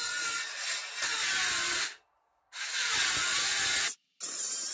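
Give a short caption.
Cordless circular saw cutting wooden battens: two longer cuts.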